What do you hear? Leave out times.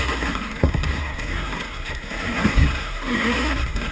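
Dirt bike engine running and revving up and down on a rough trail, with sharp thumps from bumps.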